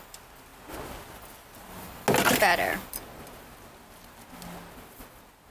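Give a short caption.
Potting by hand: a small metal trowel scooping potting soil into a metal bucket planter, and a plant in a ceramic pot being handled. It is heard as scattered scrapes and light knocks with quiet between.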